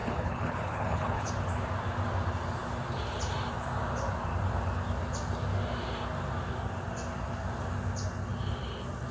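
Outdoor background: a steady low hum and hiss, with short high chirps recurring every one to two seconds.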